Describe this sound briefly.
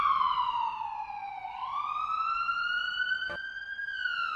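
Ambulance siren wailing.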